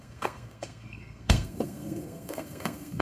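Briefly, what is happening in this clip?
A basketball thrown at an outdoor hoop: a few sharp knocks and thumps as it strikes the hoop and bounces.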